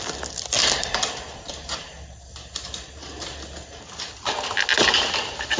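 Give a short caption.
Hammer striking a screwdriver to knock wire-fence staples out of a wooden fence post.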